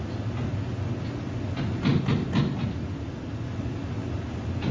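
Steady low room hum, with a cluster of soft taps about two seconds in and a couple more near the end as a stylus writes on a touchscreen.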